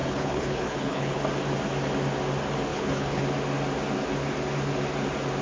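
Steady mechanical hum: a low drone over an even hiss, with no change in level.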